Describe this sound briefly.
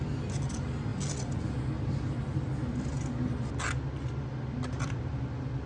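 Scattered light clicks and clinks of small hard objects being handled, over a steady low hum of cafe equipment.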